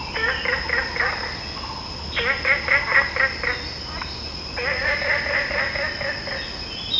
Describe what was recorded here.
Frog sounds, In the woods, Faced with ecological pool, Zoom H2n MS+XY